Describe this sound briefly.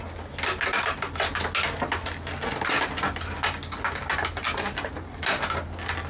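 Cardboard and clear plastic packaging of a Funko Pop vinyl figure box being handled, opened and slid apart: irregular crinkles, clicks and scrapes throughout.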